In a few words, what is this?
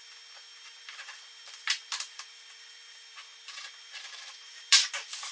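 knife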